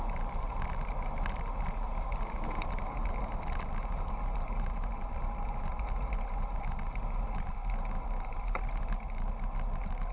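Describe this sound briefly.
Wind rushing over an action camera's microphone during a fast bicycle descent, a loud steady rush with tyre noise on the asphalt underneath.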